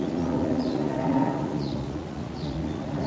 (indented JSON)
{
  "title": "Hatta - United Arab Emirates - Wedding celebrations carried on the wind",
  "date": "2016-07-08 13:28:00",
  "description": "Recording in a palm grove, faint strains of drumming for a nearby wedding can just be heard.\nRecorded using a Zoom H4N",
  "latitude": "24.81",
  "longitude": "56.13",
  "altitude": "307",
  "timezone": "Asia/Dubai"
}